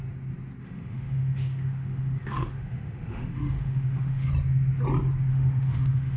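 Penned gilts grunting and squealing, a handful of short separate calls spread through, over a steady low hum.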